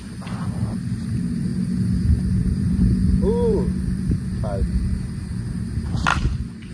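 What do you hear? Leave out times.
Axe Inferno senior slowpitch softball bat hitting pitched softballs.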